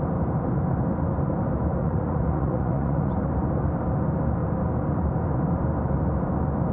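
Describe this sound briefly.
SpaceX Raptor rocket engine firing on a vertical test stand.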